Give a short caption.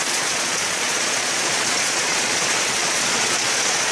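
Heavy rain falling steadily on leaves, an even hiss without let-up.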